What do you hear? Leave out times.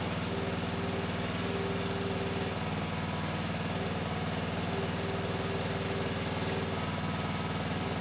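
Engine of a Wood-Mizer LT15 portable band sawmill running steadily at an even, unchanging level.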